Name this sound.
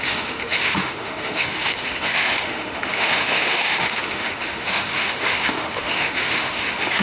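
footsteps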